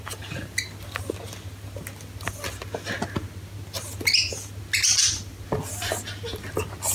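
Budgerigar chirping, with a few loud, shrill calls about halfway through.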